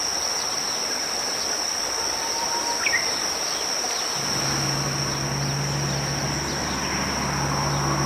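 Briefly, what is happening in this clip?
Insects trilling in one steady, high-pitched drone, with a couple of short bird chirps.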